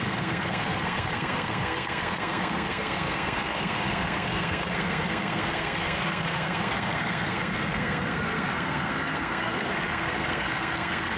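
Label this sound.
snow blower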